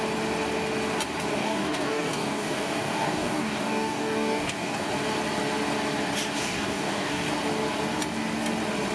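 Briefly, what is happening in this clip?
Caterpillar 320D2 excavator working: its engine and hydraulics run steadily with a low hum that swells and fades, and a few sharp knocks or cracks are heard along the way.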